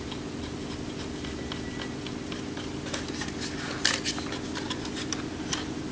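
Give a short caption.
Small screwdriver driving screws into a laptop hard drive bracket: faint scattered ticks and clicks of the bit and screws.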